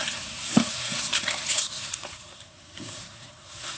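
Live snakeheads knocking and slapping against a plastic bucket as a hand places a fish among them: two sharp knocks, one at the start and one just under a second in, then light scraping and rustling.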